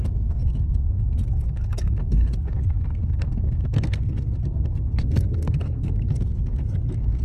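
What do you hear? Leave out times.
Small metal clicks and clinks, scattered and irregular, as a golf cart motor's brush holder, with its carbon brushes, coil springs and brass terminals, is handled and fitted into the motor's end housing. A low steady background hum lies under them.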